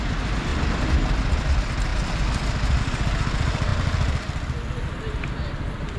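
City street traffic with a motor vehicle running close by, a low rumble that eases off about two-thirds of the way through.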